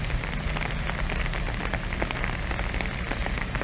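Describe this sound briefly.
Steady light rain pattering, with a faint low hum that comes and goes several times and a few dull thumps.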